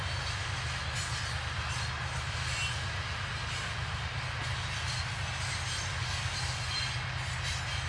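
Fully loaded covered hopper cars of a potash freight train rolling steadily past: a continuous low rumble of steel wheels on the rails.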